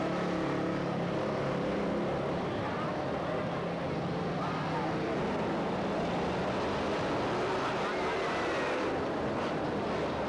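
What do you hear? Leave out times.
Loud, steady street noise of road traffic mixed with people's voices.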